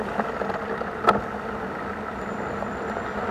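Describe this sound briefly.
Wind rushing over the microphone, with surrounding car traffic, while riding among cars. It eases to quieter idling traffic as the ride slows in a queue.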